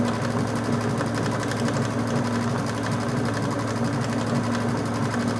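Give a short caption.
Brother XV Dream Machine sewing a decorative stitch.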